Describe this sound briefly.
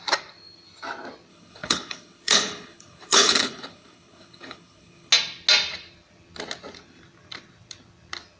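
Plastic clicks and knocks from handling a quartz wall clock: it is turned over, and fingers work at the battery compartment of the black plastic movement on its back.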